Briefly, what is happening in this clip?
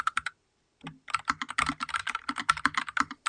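NuPhy Air60 low-profile mechanical keyboard being typed on: runs of fast keystrokes broken by short pauses.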